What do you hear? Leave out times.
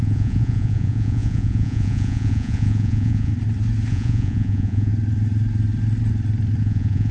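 ATV engine running steadily while riding over a rocky dirt track.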